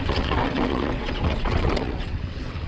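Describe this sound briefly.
Mountain bike riding fast down a dry dirt singletrack: tyres rumbling over loose dirt and the bike rattling over bumps, with wind rushing over the microphone.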